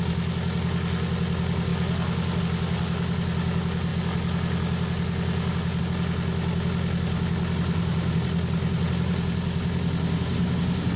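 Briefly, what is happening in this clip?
Lycoming piston engine of a Van's RV-7 homebuilt airplane idling steadily on the ground, propeller turning.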